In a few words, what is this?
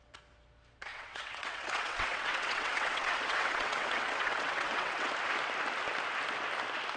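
applause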